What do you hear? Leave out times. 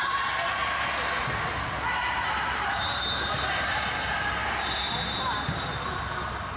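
Indoor gym during a volleyball match.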